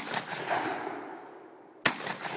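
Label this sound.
shotgun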